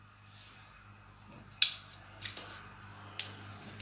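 Small sharp metallic clicks from a small transformer's sheet-metal cover and its tabs being pried and bent open by hand, a few clicks roughly a second apart, the loudest about two seconds in.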